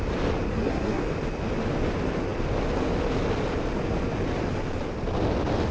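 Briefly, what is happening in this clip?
Wind rushing over a motorcycle rider's helmet-mounted microphone while cruising on the open road, with the engine running at a steady pitch underneath.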